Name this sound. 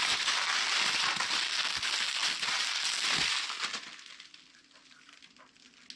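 plastic wrap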